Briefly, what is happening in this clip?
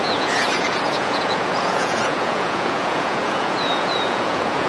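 Steady outdoor background rush.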